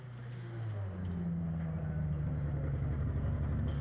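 Race car engine running at a steady note, fading in over the first second.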